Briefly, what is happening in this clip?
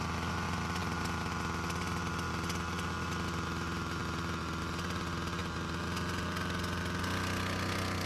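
Small petrol outboard motor running as the boat sets off.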